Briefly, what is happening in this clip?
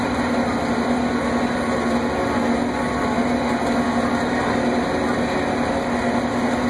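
Self-propelled swather running steadily while cutting sorghum-sudangrass, heard from inside the cab: a constant machine drone with a strong steady hum.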